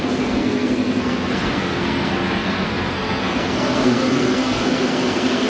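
A steady mechanical drone with a constant low hum, even in level throughout.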